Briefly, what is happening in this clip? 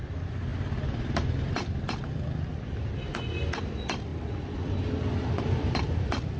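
Hammer striking a rusty iron antique padlock held against a bench vise: a long series of sharp, irregularly spaced metallic knocks over a steady low rumble.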